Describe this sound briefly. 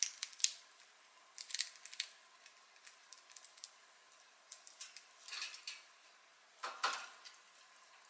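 Budgies nibbling at a piece of sourdough toast with their beaks: quiet, crisp crunching and clicking in irregular little runs.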